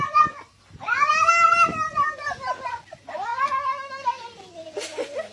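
Domestic cat yowling: one short meow, then two long drawn-out calls that rise and then fall in pitch, the last one sliding down low at its end.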